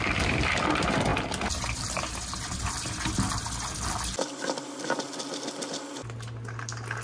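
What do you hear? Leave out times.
Crinkling and rattling of a plastic bag of hominy kernels being handled and emptied.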